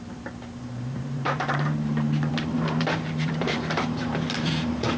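Skateboard wheels rolling on a concrete driveway, a steady rumble that starts about a second in, with several sharp clacks of the board and trucks.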